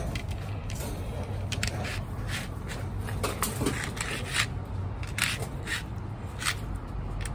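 A handheld tool working the end of a copper refrigerant tube, making short scraping clicks at irregular intervals, about one or two a second.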